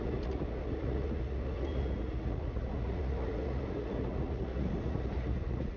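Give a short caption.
Diesel-hauled passenger train running along the track, with a steady rumble of the coach on the rails.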